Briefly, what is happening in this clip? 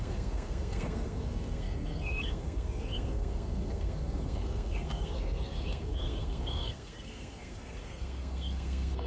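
Outdoor ambience: a steady low rumble with small birds chirping and a few light clicks of handling.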